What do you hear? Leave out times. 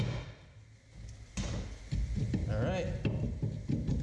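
A rusted rear brake drum is struck with a hammer to free it.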